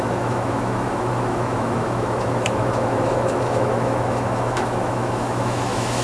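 Steady low mechanical hum heard inside an enclosed Ferris wheel gondola, with a couple of faint light clicks partway through.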